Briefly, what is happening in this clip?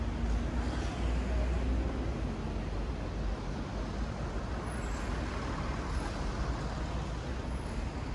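Steady traffic noise from a busy city road.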